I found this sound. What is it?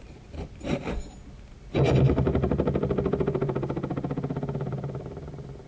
Spoon on Table
Spoon on a table
dishe, Spoon, Table